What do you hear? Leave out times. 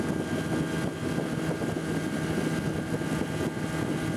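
Motorboat engine running steadily under way, a constant droning note over the rush of wind and water.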